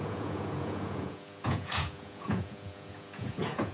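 A wooden door being handled: a few short clunks and knocks from about halfway in, over a faint steady hum.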